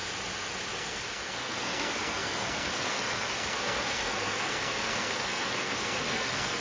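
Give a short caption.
Steady roar of water pouring over the North Fork Cosumnes River falls.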